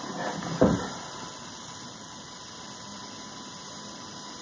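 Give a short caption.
Handling noise of a steel machete and knives on a wooden table.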